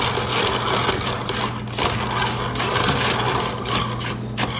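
Silicone spatula stirring dry flour and seasonings in a stainless steel mixing bowl, with irregular soft scraping and scuffing strokes. A steady low hum runs underneath.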